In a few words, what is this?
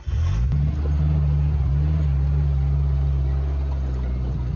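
car engine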